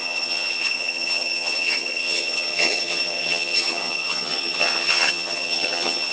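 Cicadas droning: one steady high-pitched whine with fainter overtones, unbroken throughout. Over it come scattered dry crackles and rustles of leaf litter stirred by a macaque walking.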